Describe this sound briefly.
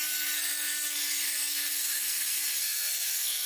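Rotary tool with a thin cut-off disc cutting sheet metal.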